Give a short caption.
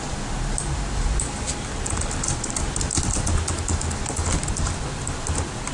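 Typing on a computer keyboard.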